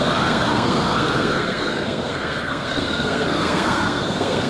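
Propane roofing torch burning steadily with a loud rushing flame, heating the seam of a torch-down modified-bitumen roll to melt its plastic film before the seam is rolled together.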